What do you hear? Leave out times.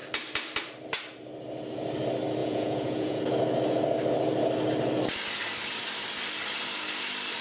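Pneumatic planishing hammer working a steel panel.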